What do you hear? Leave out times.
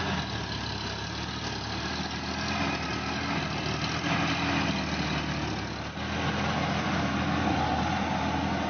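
Sonalika DI-50 RX tractor's diesel engine running steadily while it drives a rotary tiller through wet paddy mud.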